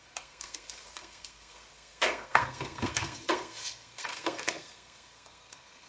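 Handling clatter and rustle as a clothes iron is lifted off and set down and a Teflon pressing sheet is pulled off glitter vinyl on ribbon: a few light clicks, then a run of sharp knocks and crinkling, loudest about two and a half seconds in, dying away near five seconds.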